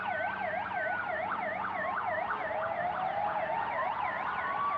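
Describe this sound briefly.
Several sirens of a motorcade's escort vehicles sounding together as they pass.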